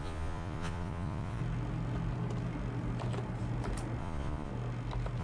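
A handful of sparse, sharp clicks from a computer mouse and keyboard as a text note is cut and moved, over a steady low hum.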